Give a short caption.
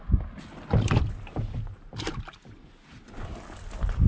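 Knocks and clunks from handling at a pickup truck's open rear cab door, a few sharp ones spread apart.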